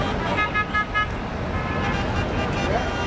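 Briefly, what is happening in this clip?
Busy street traffic with car horns honking several times, some in quick short beeps, over a steady din of engines and voices.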